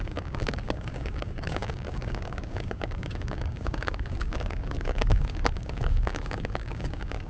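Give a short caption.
Steady rain falling, with a dense spray of small drop hits.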